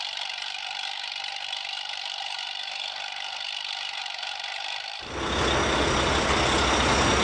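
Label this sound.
horn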